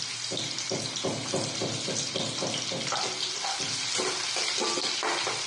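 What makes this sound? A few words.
frying onions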